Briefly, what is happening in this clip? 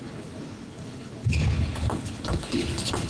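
Table tennis rally: the ball clicking rapidly off bats and table.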